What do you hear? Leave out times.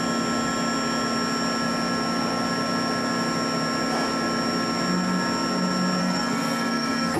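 Mori Seiki NL2500SY CNC lathe standing by under power, with its chuck still: a steady hum carrying several constant high whining tones.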